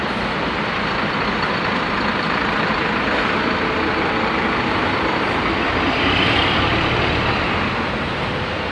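Intercity coach's diesel engine running as the coach pulls slowly away, a steady engine noise with a faint high whine that swells and fades in the second half.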